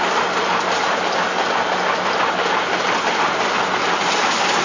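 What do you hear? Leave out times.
Old drum threshing machine running and threshing hand-fed grain stalks.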